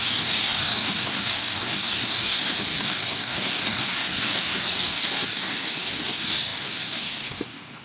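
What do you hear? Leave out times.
Passenger train hauled by a GEU-20 diesel-electric locomotive running past.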